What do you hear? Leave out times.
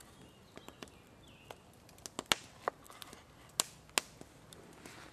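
Scattered sharp clicks and knocks: a cleaver slicing through black pudding onto a wooden chopping board, and wood crackling in a smoking campfire.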